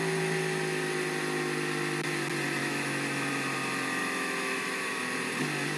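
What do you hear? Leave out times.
Formula 1 car's turbocharged V6 engine running at low revs.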